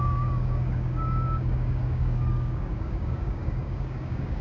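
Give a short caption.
Car driving slowly over wet, slushy pavement, heard from inside the cabin: steady engine and tyre noise.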